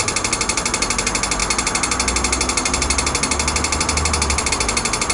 Brugge, België - Red light signal
During an heavy traffic at the Katelijnepoort, a red light signal sounds the traffic for blind people. The swing bridge sounds its alarm because a barge is approaching.